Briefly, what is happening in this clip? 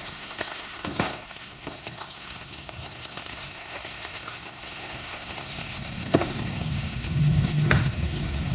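Bánh xèo frying in a hot pan.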